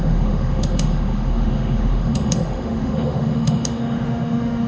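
Computer mouse clicking: three pairs of short, sharp clicks about a second and a half apart, with a steady low hum underneath.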